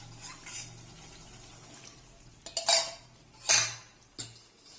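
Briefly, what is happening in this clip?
Steel spoon clinking and scraping in a steel bowl as water is poured from it into a pan of curry.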